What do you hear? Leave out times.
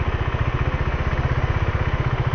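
KTM RC 390's single-cylinder engine running steadily as the motorcycle rolls along a dirt trail, an even low throb of firing pulses.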